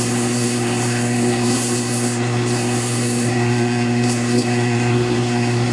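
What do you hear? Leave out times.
Wood lathe running with a steady motor hum while folded sandpaper is held against the spinning wooden handle, giving a scratchy hiss that comes and goes as the paper is moved back and forth.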